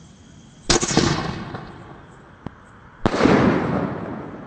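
Rock and Roll sky shot firework shells bursting in the air: two sharp bangs a little over two seconds apart, each trailing off over about a second.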